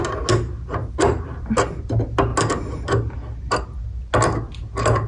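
Sharp metal clicks, irregular and about three a second, from a wrench and locking pliers working the lock nuts on a Steinway piano's threaded pedal rods as the nuts are tightened against each other.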